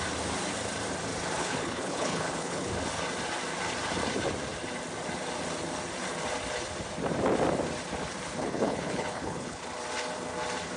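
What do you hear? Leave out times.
Eurocopter EC135 medical helicopter lifting off and climbing away overhead, its steady rotor and turbine noise slowly growing fainter.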